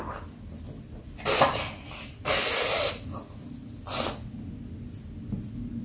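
A pug snorting and breathing hard through its short nose as it sniffs at a plastic puzzle feeder. There are three noisy snorts between about one and four seconds in, and the middle one is the longest.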